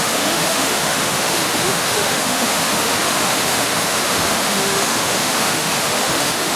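Creek water running over rocks, a steady rushing sound.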